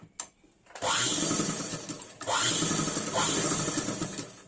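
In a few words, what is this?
sewing machine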